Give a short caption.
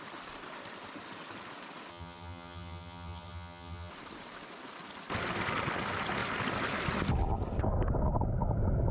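Wood fire crackling in an open fireplace.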